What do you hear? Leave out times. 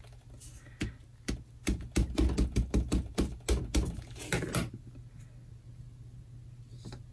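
Stamp pad tapped again and again onto a clear acrylic stamp to ink it.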